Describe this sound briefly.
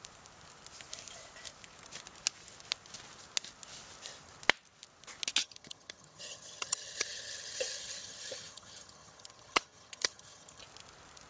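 Open wood campfire crackling.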